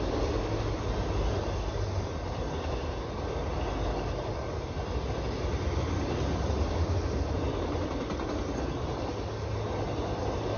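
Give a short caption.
Freight train of autorack cars rolling past, steel wheels running on the rail with a heavy steady rumble.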